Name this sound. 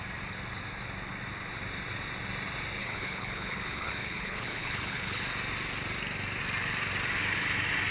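RC plane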